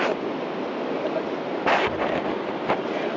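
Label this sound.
river water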